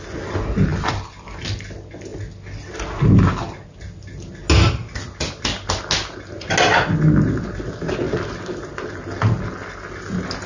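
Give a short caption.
Silicone spatula stirring thick, creamy sauce in a frying pan: soft scrapes and wet squelches against the pan.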